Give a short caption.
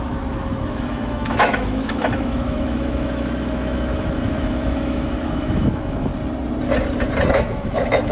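Cat GC25K propane forklift's engine running.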